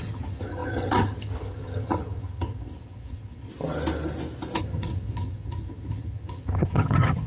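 Screwdriver backing out a toilet seat's plastic hinge bolts: faint scraping and scattered clicks of the driver tip on the bolt heads, with a quick run of louder clicks about six and a half seconds in.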